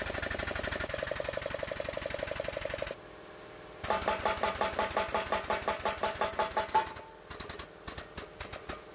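Shop press pump running in fast even pulses as a tapered roller bearing is pressed onto a Dana 44 pinion gear. It pauses about two and a half seconds in, then pumps again at a slower rate. A few clicks follow, then a steady hum near the end.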